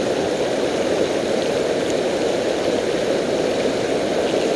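Steady rush of river water spilling over a low dam and running fast below it.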